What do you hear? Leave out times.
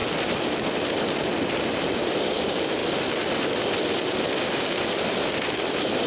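Wind and road noise rushing over a bike-mounted camera's microphone at high speed on a road-bike descent.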